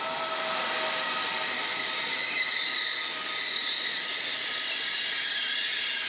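Regional passenger train hauled by a Trenitalia E464 electric locomotive rolling past along the platform: a steady, loud rolling rush of the coaches with high squealing tones from the wheels.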